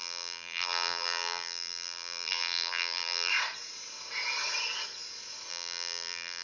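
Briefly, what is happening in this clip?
NecroVolt lightsaber sound font playing its additional effects, such as blaster and force sounds, over the blade's steady hum. There are four loud noisy electric effect sounds.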